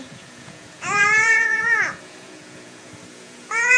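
Baby squealing: one high-pitched held squeal of about a second, then a second squeal near the end that rises and falls in pitch.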